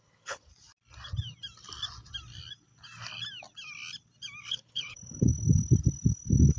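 An animal calling outdoors: short high calls with gliding notes, about two a second, for a few seconds. They are followed near the end by a run of loud low thumps.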